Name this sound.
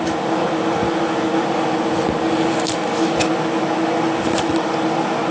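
faucet water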